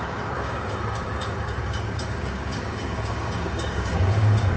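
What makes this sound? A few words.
crossing bell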